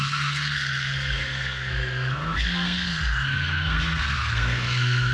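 Car doing donuts, its tyres squealing without a break while the engine is held at high revs. The engine pitch dips and rises a few times as the throttle changes.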